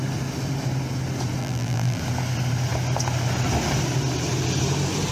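A Toyota Land Cruiser Prado's engine running steadily at low revs as it crawls up a rocky dirt track, with a few sharp clicks near the middle from the tyres rolling over loose stones.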